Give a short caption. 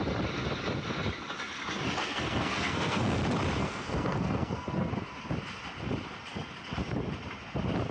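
Millat Express passenger train running at speed, heard from a coach window: wheels on the rails with a dense, irregular clatter over the track.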